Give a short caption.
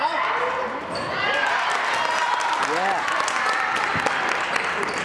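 Live girls' basketball game in a large gym: a basketball bounces repeatedly on the hardwood court amid scattered shouts from players and spectators, all echoing in the hall.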